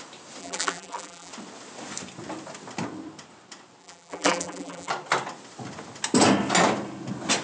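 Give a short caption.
A few scattered clicks and short rattling bursts.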